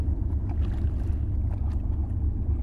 Normandie, France - Enormous boat
An enormous gas supertanker is passing by on the Seine river, going to Rouen. It makes big waves with the boat track.